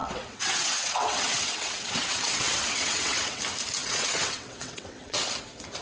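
Dog chewing a plastic ball toy and scuffling on the floor: a rough crunching noise for a few seconds, then a few separate knocks.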